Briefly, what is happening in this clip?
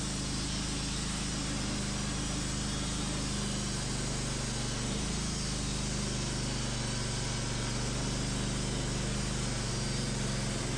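Wood-Mizer LT15 band sawmill running steadily, its band blade cutting through a maple log.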